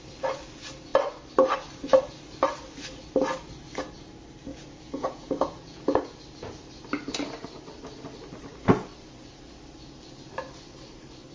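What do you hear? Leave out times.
Wooden spatula stirring and scraping scrambled egg and sausage slices around a nonstick wok, a quick run of taps and scrapes over a low sizzle.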